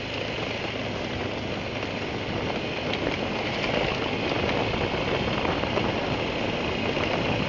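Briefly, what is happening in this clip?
All-terrain vehicle (quad) engine running while riding down a steep, rough gravel trail, mixed with wind and rolling noise.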